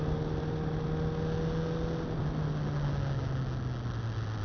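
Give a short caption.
Suzuki Bandit's inline-four engine on a ride with steady wind rush on the microphone.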